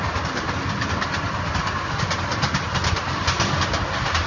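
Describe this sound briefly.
Open-sided zoo tram running along a paved road, heard from inside a carriage: a steady rumble with continual rattling clicks from the carriage.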